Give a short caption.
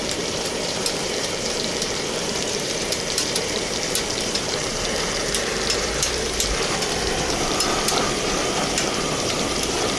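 Chopped meat and potato pieces frying on a flat steel griddle with a steady sizzle, while metal spatulas scrape, chop and tap against the plate in frequent sharp clicks.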